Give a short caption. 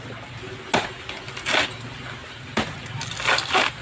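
Machete chopping a banana trunk into slices.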